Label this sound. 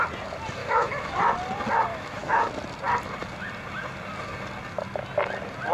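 dog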